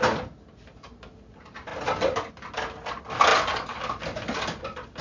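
Thin clear plastic takeout container crackling and clicking as it is handled and picked at with wooden chopsticks. There is one sharp crack just after the start, then a dense run of crinkles and clicks through most of the rest.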